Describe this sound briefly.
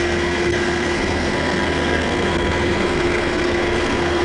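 Cabin noise inside a UH-60 Black Hawk helicopter in flight: its twin turboshaft engines and rotor make a steady, loud rushing drone with several high, steady whining tones on top.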